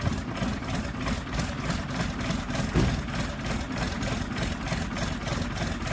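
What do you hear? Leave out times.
12-valve Cummins 5.9 L inline-six turbodiesel running at a steady clattering idle just after a cold start in freezing weather without a block heater, blowing black smoke out of a hood stack.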